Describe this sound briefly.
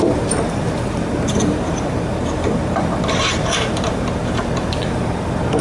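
Hands working at a drill press chuck to free a 6mm chucking reamer.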